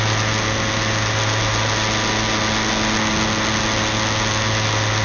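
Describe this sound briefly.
Engine of a radio-controlled Piper model plane running in flight, heard from a camera on board, over a steady rush of air.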